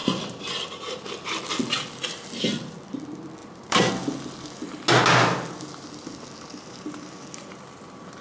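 A metal spatula and a wide noodle kadai (wok) clinking and scraping while a thin omelette fries. There is a run of light clicks and scrapes, then two louder clanks about a second apart, leaving a faint sizzle.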